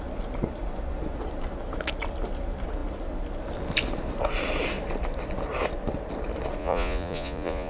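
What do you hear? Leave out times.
Close-miked eating: a person chewing and biting mouthfuls of beef sausage and Chapaghetti black bean noodles, with small clicks of a fork against the plate.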